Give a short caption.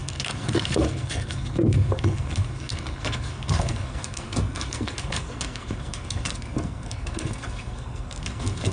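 Miniature dachshund puppies' paws pattering and scrabbling on wooden decking and a cushion as they play-wrestle, a steady run of small clicks and knocks.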